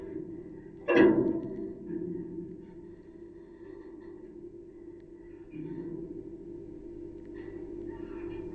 steps on the spiral staircase, also generator or aircon noise, contact mic recording